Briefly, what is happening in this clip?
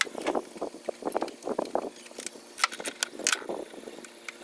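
Socket ratchet clicking in irregular bursts as a bolt in the engine bay is turned. A vehicle engine runs in the background.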